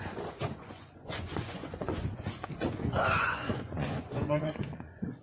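Scattered knocks, clicks and rustling of a person climbing into the back of an open jeep and settling onto its seats, with faint voices talking in the background.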